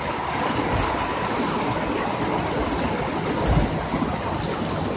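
Heavy rain mixed with hail pouring down: a steady rushing hiss with scattered sharp ticks. A dull thump comes about two-thirds of the way through.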